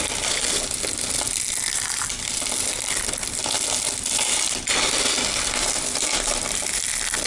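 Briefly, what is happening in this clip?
Dry soap crushed and crumbled between the fingers: a steady run of crisp crackling crunches and small snaps.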